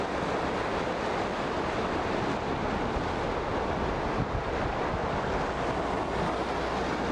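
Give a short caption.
Steady rushing of wind and small waves washing at the shoreline, with wind buffeting the microphone.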